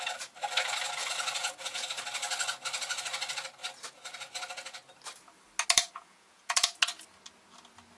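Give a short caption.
Fine-toothed backsaw cutting into a wooden block, a rapid run of short rasping strokes in several bursts.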